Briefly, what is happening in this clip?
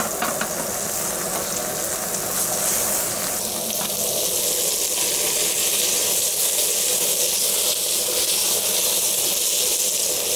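Small cubes of fish sizzling steadily in a frying pan of hot beef tallow.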